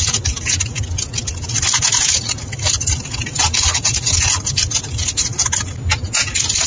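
Small clear plastic zip-top baggie crinkling and rustling as it is handled and filled with styrofoam bones, in irregular crackles that grow louder near the end.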